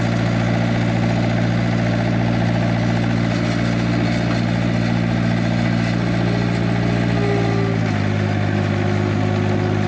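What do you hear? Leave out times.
An engine running steadily with a deep hum, its tone shifting slightly a few times.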